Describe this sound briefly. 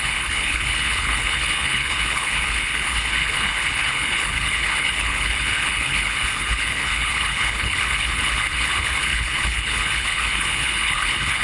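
Steady wind rush on the microphone of a camera mounted on a moving motorcycle, over the motorcycle's engine and road noise.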